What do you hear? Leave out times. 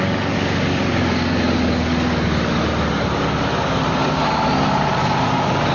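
Diesel engines of a forage harvester and a silage dump truck working side by side while chopping corn.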